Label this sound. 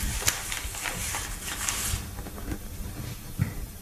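paper bag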